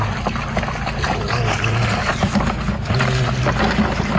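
Handling noises from reaching into a brick box, with scattered clicks and one sharp knock about two seconds in.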